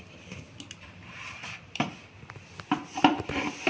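Handling noises: dry rustling of small dried fish and a series of sharp clicks and knocks from a steel mixer-grinder jar and its plastic lid, the loudest knock about three seconds in.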